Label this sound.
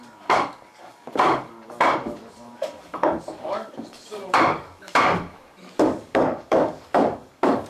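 hammer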